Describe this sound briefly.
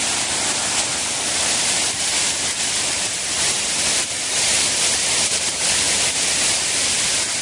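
Water spilling over a concrete river weir.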